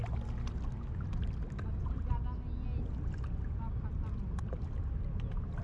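Water lapping and small splashes around an arm and camera held just under the surface, over a steady low rumble, with scattered small clicks.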